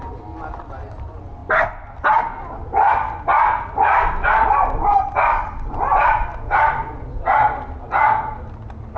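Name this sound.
dog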